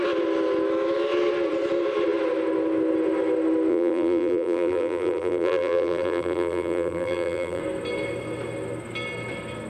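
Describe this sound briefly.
A locomotive bell rings steadily.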